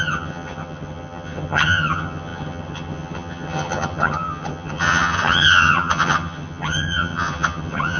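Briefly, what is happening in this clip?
Kittens mewing over and over.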